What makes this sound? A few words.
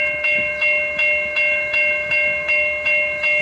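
bell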